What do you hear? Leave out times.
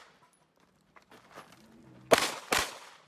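Pistol shots fired in a practical-shooting stage: rapid pairs and short strings of shots.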